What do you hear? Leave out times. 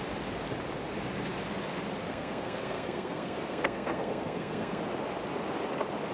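Storm-surge waves from Lake Erie breaking over the shoreline and washing across pavement, a continuous rush of surf mixed with strong wind.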